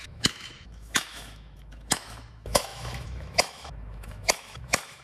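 A string of about eight sharp cracks, each half a second to a second apart, set off by hand, most likely from a swung or thrown object.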